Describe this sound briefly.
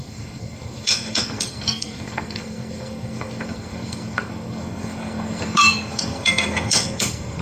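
Sharp metal clinks and knocks of a T-handle chuck key working the jaw screws of a lathe's four-jaw chuck while a brake rotor is clamped in it: a handful of irregular clinks.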